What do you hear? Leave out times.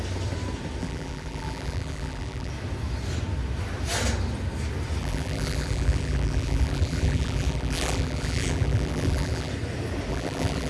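CN Z148 intermodal freight train rolling past, a steady heavy rumble of wheels on rail.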